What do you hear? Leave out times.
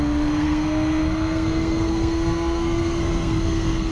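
Sport motorcycle engine running at cruising speed, its pitch drifting slowly up and down, with wind rushing over the microphone.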